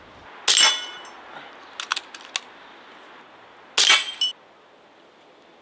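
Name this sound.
air rifle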